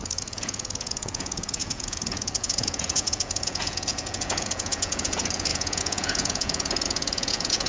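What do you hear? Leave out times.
EMD SW8 switcher locomotive's diesel engine running at low speed as it passes.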